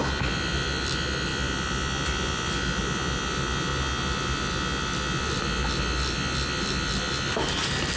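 CNC CW2 tattoo machine with a CNC Police needle cartridge running with a steady electric buzz as the needle shades ink into skin. A light tap comes about seven seconds in, and the machine's tone shifts slightly after it.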